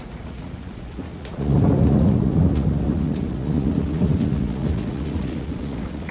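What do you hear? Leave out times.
Heavy rain with rolling thunder.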